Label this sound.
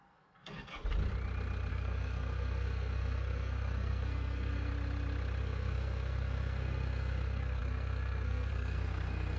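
skid steer engine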